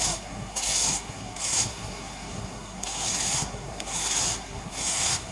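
Microplane zester rasping against the rim of a baked chocolate tart shell, about six faint short strokes, filing the crust edges smooth.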